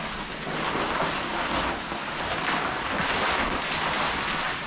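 Rustling and swishing of a waterproof jacket's shell fabric as it is pulled on and the arms pushed into the sleeves, with several louder swishes a second or so apart.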